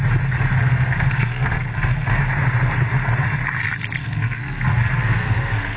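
A motor running at a steady pitch over rushing water and wind noise on the microphone.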